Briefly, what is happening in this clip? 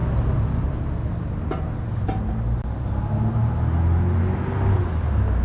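Steady, loud outdoor rumble like road traffic, heaviest in the low end.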